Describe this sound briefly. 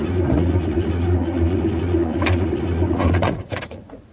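A 1986 Chevrolet Caprice Classic being cranked over by its starter, in a cold-start attempt after a year of sitting.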